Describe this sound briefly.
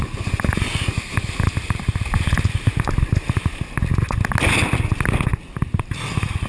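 Wind rushing past a GoPro and a windsurf board running over chop, with frequent knocks and crackles from the board and the camera housing.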